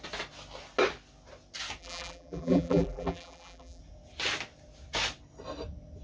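Kitchen handling noises: bursts of rustling and scraping, a sharp knock about half a second in, and two duller thuds near the middle.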